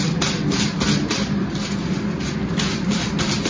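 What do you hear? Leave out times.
Tint brush painting highlight colour onto a hair strand laid on aluminium foil.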